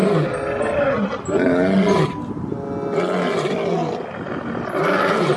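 Two male lions roaring, a run of long deep roars one after another that cuts off abruptly just before the end.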